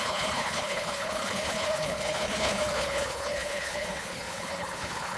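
Electric drive motors and gearboxes of a child's Power Wheels ride-on buggy whining steadily as it pushes through snow, the pitch sagging slightly after the middle.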